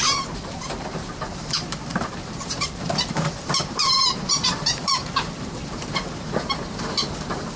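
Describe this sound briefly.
Farmed mink in wire-mesh cages giving a series of short, sharp squeaks and chirps.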